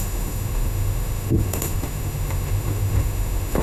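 Computer mouse button clicks while menus are navigated: one click near the start and two quick clicks a little under one and a half seconds in, with a soft thump just before them. A steady low hum runs underneath.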